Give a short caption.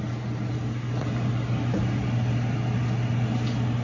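Steady low hum, with a few faint clicks and knocks.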